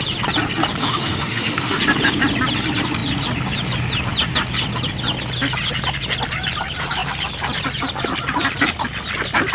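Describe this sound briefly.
A flock of Muscovy ducks and hens feeding together: a dense, continuous rapid clicking of bills pecking and dabbling in wet feed, with hens clucking.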